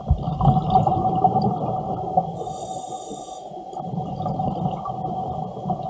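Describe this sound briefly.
Scuba diver breathing through a regulator underwater.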